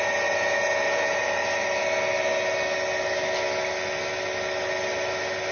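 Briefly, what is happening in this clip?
Dikmaksan DMS 500 cold-press screw oil press running steadily while pressing walnuts: an even motor-and-gearbox whine made of several held pitches.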